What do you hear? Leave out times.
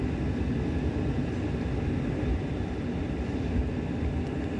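Cabin noise of a Bombardier Q400.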